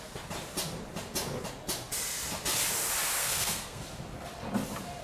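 Assembly-line ambience in a power bank factory: scattered light clicks and clacks of small parts and tools on the benches, with a loud hiss lasting about a second and a half in the middle.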